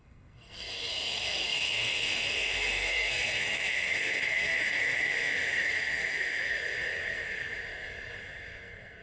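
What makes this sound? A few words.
exhale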